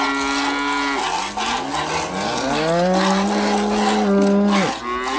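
Dairy cows mooing: several long, drawn-out moos, two of them overlapping in the middle, with the pitch rising at the start of the calls.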